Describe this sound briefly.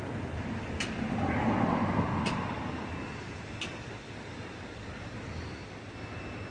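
Road traffic.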